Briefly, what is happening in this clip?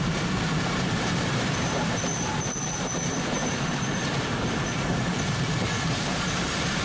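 A DLW WDM-2 diesel locomotive hauling an express passenger train, approaching with its engine running and growing louder.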